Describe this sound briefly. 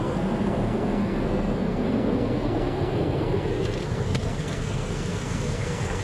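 Water sloshing and splashing around an action camera held at the waterline, over the steady hum of a boat motor.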